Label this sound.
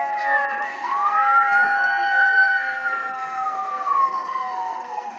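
siren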